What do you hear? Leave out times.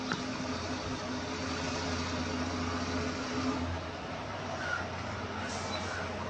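Diesel engine of a tractor unit pulling a loaded tipper semi-trailer at low speed.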